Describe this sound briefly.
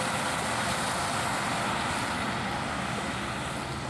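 Trolza-5265.08 Megapolis trolleybus pulling away: its electric drive whines, rising in pitch as it starts off.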